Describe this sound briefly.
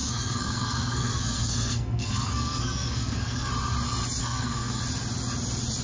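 Aerosol can of CRC Heavy Duty Degreaser spraying through its straw nozzle onto a lathe compound slide: a steady hiss in three long stretches with two short breaks between them.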